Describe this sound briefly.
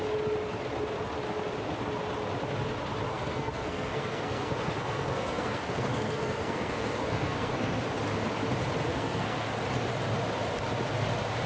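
Ride-on miniature train running along its narrow-gauge track, a steady rumble of wheels on rail with a faint steady whine.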